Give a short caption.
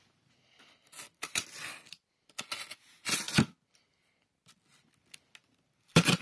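A box cutter slitting the packing tape on a cardboard shipping box, with the tape tearing and the cardboard scraping, in several separate bursts with short pauses between them.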